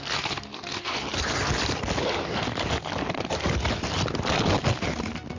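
Brown kraft-paper mailing wrap being torn open and crumpled by hand, a dense rustling and crackling full of sharp little snaps.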